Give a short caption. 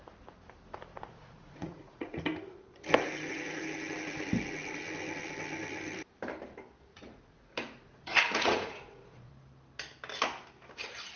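Bicycle cassette work: metal cogs and spacers clicking and clinking as they are fitted onto the rear hub, and the lockring being tightened with a cassette tool and wrench.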